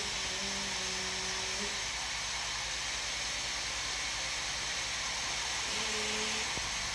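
Steady hiss of compressed air escaping from under an air-film transporter's air bearings as it floats a heavy cable drum, with a faint low hum twice.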